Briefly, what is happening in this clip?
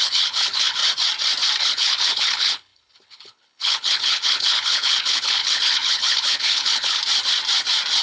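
Large coarse-toothed hand saw with a blade of about 550 mm cutting through a thick wooden board in rapid, even back-and-forth strokes.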